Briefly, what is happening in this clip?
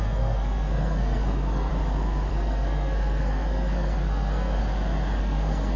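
Street traffic, mostly small motorbike engines passing with a steady low rumble.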